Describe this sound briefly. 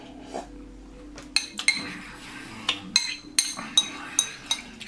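Metal spoon scraping and clinking against a clear glass bowl as the last of the cereal is scooped out.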